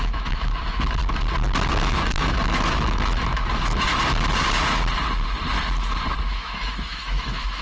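Snowmobile engine running loud and steady while riding through deep snow.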